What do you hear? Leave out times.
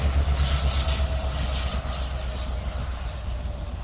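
Passenger train on Indian Railways passing at a distance and moving away.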